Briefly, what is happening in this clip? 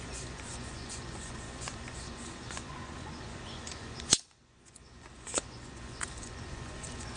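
Hand floor pump worked in quick, even strokes, pumping air into an air cannon's chamber ahead of firing.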